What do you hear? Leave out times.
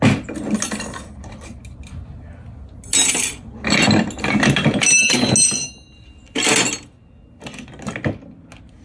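Metal hand tools being rummaged, picked up and set down.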